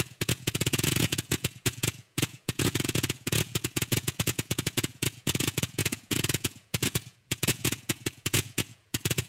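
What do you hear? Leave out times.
Kimbolton 'Obelisk' 300-shot firework cake (30 × 12 mm tubes of brocade crown comets) firing its comets in a loud, rapid string of shots.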